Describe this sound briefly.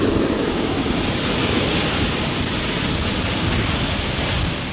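AV-8B Harrier's Pegasus turbofan jet engine during a hover and vertical landing: a steady rushing jet noise with no distinct pitch that slowly grows fainter.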